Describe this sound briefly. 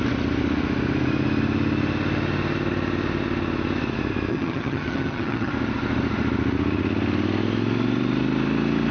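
Triumph Scrambler 1200 XC's parallel-twin engine under way, heard from the rider's seat. Its pitch climbs as it pulls and drops back several times as the rider changes gear or eases off.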